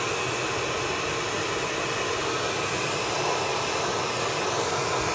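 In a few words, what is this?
hair dryer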